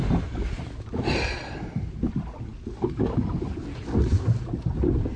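Boat noise at sea: an uneven low rumble with irregular knocks, wind buffeting the microphone, and a brief hiss about a second in.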